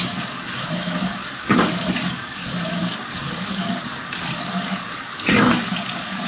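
Bathroom sink tap running steadily as water is splashed onto the face to rinse off face wash, with three louder splashes.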